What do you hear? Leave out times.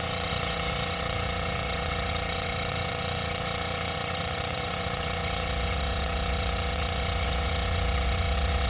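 Homemade Adams-type linear motor running the piston of a DIY laminar-flow Stirling heat pump, with a steady mechanical hum.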